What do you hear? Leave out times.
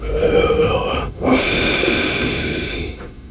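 A man breathing audibly at close range: two breaths.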